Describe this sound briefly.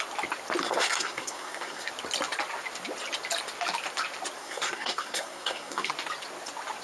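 Small waves lapping and splashing irregularly against shore rocks and a kayak's hull, with little drips and plops.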